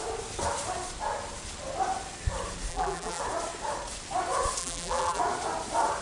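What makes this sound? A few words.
dog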